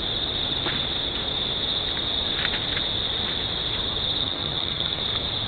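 Insects, likely crickets, trilling steadily and high-pitched over faint hiss, with a few faint ticks.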